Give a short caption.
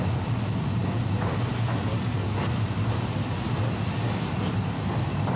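Train running through a tunnel, heard from the driver's cab: a steady low rumble with faint, irregular clicks.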